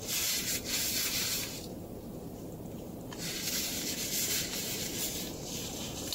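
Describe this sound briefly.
A person eating a fried chicken sandwich: quiet chewing and mouth sounds, with soft rustling and scraping from a paper napkin wiping the mouth in several short patches, over a steady low background rumble.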